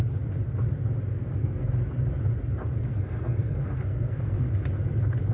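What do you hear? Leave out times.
Car driving along a gravel road, heard from inside the cabin: a steady low rumble of tyres and engine, with occasional faint clicks.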